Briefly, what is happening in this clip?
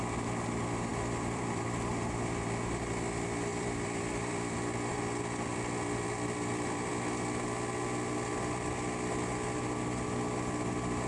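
Aprilia RS125's two-stroke single-cylinder engine running under way, heard from the rider's seat.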